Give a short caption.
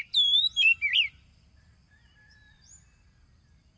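Oriental magpie-robin (kacer) singing.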